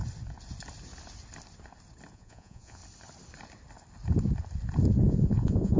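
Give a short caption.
A horse's hooves trotting on grass, heard as dull, irregular hoofbeats.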